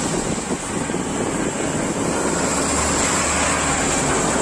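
Wind rushing over the microphone of a moving bicycle, with road traffic running alongside; a low vehicle engine hum swells in the middle and fades again.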